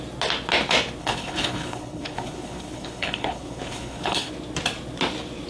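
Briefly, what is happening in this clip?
Plastic spoon scraping and tapping inside a foil-lined ration pouch as thick rehydrated muesli is scooped out.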